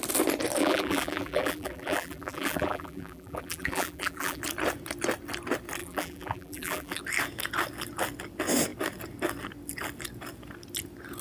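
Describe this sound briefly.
Close-miked crunching and wet chewing of pani puri: hollow fried puris filled with spiced water cracking in the mouth.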